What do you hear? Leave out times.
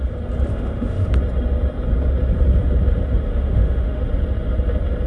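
Pickup truck driving slowly, a steady low rumble of engine and tyres heard from inside the cab, under an even hiss and hum from the Yaesu FT-857D HF radio's speaker as it listens for power-line noise.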